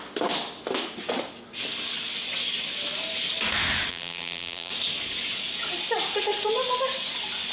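Kitchen faucet running into the sink, a steady hiss that starts about one and a half seconds in, with one loud knock about halfway through. Before the water comes on there are a few sharp knocks and clatters.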